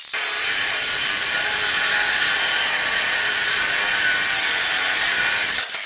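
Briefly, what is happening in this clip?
MIG (wire-feed) welding on a steel engine-mount bracket.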